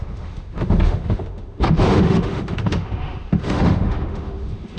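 A plastic wheelie bin being pushed back into its metal lattice enclosure and the enclosure closed: a run of thumps, knocks and metal clanks, several of them sharp, over about four seconds.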